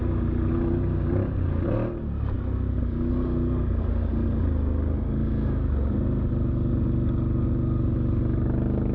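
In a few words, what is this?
ATV engine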